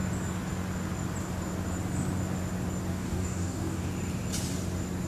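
Insects singing, a steady high-pitched trill, over a faint low hum and quiet outdoor background.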